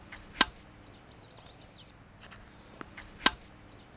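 A tennis ball is struck by a racket twice, about three seconds apart, each strike a sharp pop just after a fainter bounce on the court. Birds chirp faintly between the shots.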